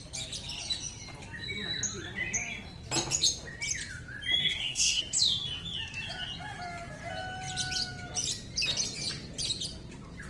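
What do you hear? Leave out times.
Several caged oriental magpie-robins (white-breasted kacer) singing at once: overlapping chirps, quick whistled phrases and long sliding notes.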